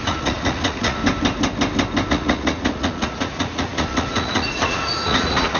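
Excavator-mounted hydraulic breaker hammering the concrete bridge deck in a fast, even rhythm of about eight blows a second. The hammering thins out near the end.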